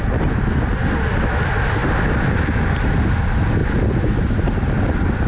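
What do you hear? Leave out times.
Steady wind noise buffeting the microphone of a camera carried on a racing bicycle riding at speed.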